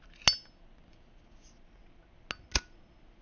Sound effects > Objects / House appliances
Opening, lighting and closing my zippo lighter. Recorded with the integrated microphones on a Zoom H5, stereo settings.